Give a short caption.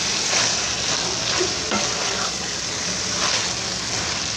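Potato and spinach curry sizzling in oil in an aluminium pan, the oil having separated out of the vegetables, while a wooden spatula stirs it, scraping and knocking against the pan now and then.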